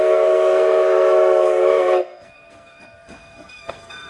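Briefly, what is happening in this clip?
Cumbres & Toltec narrow-gauge steam locomotive's whistle, a chord of several notes, blowing the grade-crossing signal: long, long, short, long. After the whistle stops, a growing rush of noise follows as the locomotive and its coaches roll past close by.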